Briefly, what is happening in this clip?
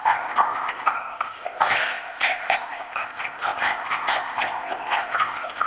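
Giant panda chewing a fresh bamboo shoot: continuous wet crunching and munching.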